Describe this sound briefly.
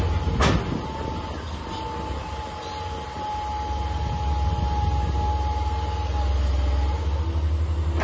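A hydraulic excavator runs with a steady low engine rumble and a steady high tone while it knocks down a concrete building.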